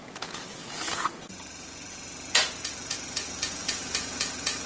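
Sherwood M410 flame photometer switched on. A steady hum starts about one and a half seconds in, then a loud click and a regular run of sharp clicks, about four a second. Rustling handling noise comes before it.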